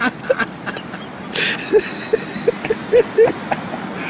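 A dog giving a quick run of about six short barks, starting about halfway through.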